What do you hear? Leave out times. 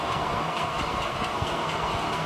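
Steady mechanical hum and rumble, with a faint regular ticking running through it.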